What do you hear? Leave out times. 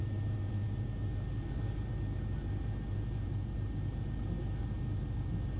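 Bell 407 helicopter in flight: its main rotor and Rolls-Royce 250 turboshaft engine make a steady, even low drone with a thin, constant high whine over it.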